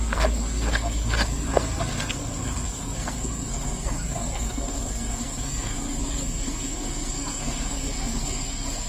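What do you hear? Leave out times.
Steady high-pitched insect trilling, like a chorus of crickets, with scattered light clicks and knocks and a low rumble.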